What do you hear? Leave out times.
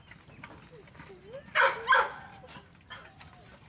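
Dogs barking and yelping in repeated loud bursts, with a few quieter stretches in between.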